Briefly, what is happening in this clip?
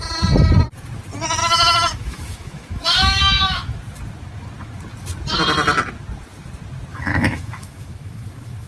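Newborn lambs bleating.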